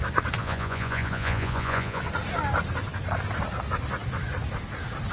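An animal panting in short, irregular breaths, with a few faint squeaky whines.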